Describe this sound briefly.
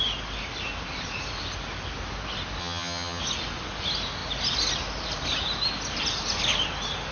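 Small birds chirping.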